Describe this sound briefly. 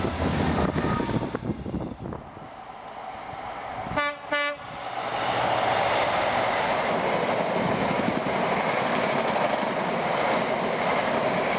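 Diesel trains passing close on the line, their engines running and wheels on the rails, in several short clips joined by sudden cuts.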